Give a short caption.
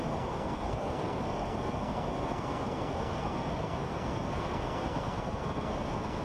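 Car driven at speed on a racetrack: a steady, loud rush of wind, tyre and engine noise.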